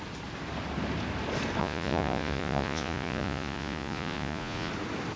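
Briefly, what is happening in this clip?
Steady outdoor street noise: a low rumble with hiss and a few faint clicks.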